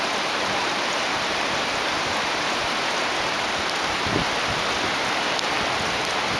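Steady rain, an even rushing hiss, with a few sharp drops tapping close by, the loudest near the end.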